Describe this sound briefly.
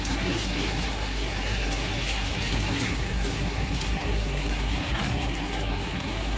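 John Deere tractor engine running steadily under load while the hydraulic tipping trailer raises its bed.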